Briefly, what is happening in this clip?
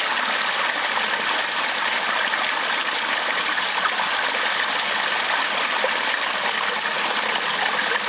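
Mountain stream running over rocks in small cascades: a steady splashing rush of water.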